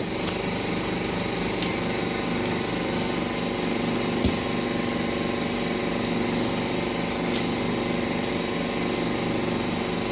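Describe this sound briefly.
Air compressor running steadily while the mower's new tire is inflated through an air hose.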